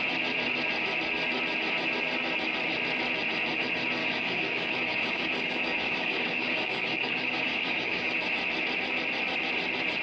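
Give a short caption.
Live ambient drone from an effects-pedal and loop rig: a dense, steady wall of sustained tones with a bright hiss on top.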